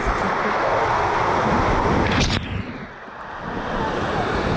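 Water rushing and splashing around an inflatable raft sliding down a water-slide chute, with a deep rumble on the wet action-camera microphone; it dips briefly about three seconds in.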